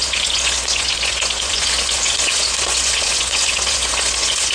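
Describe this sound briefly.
Egg-battered mushroom slices frying in hot oil in a pan, sizzling steadily with a constant fine crackle.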